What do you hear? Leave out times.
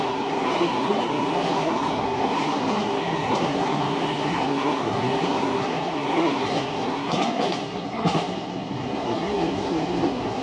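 A Tobu 50000-series electric train running through the station at speed without stopping: steady wheel-on-rail rumble.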